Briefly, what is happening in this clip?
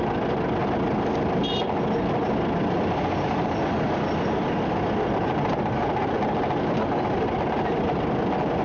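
Loud, steady engine and road noise heard from inside a vehicle driving on a rough unpaved dirt road.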